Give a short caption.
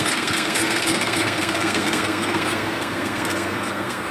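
NR class diesel-electric locomotive running light engine, its GE 7FDL-16 diesel engine humming steadily as it draws away, the sound slowly fading.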